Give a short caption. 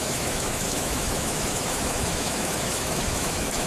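Rain falling steadily: an even hiss of many drops, unchanging throughout.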